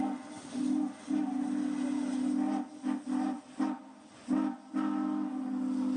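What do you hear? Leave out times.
Steam whistle of 2-8-0 steam locomotive #734 blowing a long, steady chord over hissing steam.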